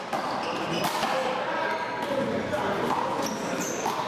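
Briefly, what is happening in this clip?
A one-wall handball rally.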